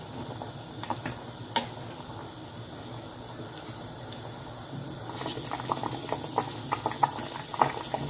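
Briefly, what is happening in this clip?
Soft tofu stew (sundubu-jjigae) in a stainless steel pot coming to the boil, left unstirred.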